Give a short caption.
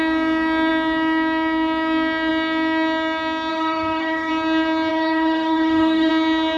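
Indian Railways locomotive horn on an approaching express train, held in one long, steady blast.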